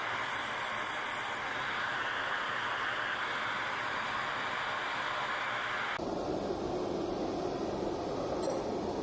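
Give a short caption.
Steady, loud rushing hiss of workshop machinery.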